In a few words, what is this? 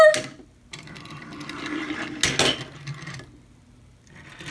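horn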